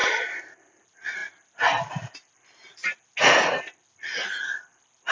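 A woman breathing hard with exertion: a run of short, breathy inhales and exhales, about one a second, while she lifts a heavy dumbbell overhead for tricep extensions.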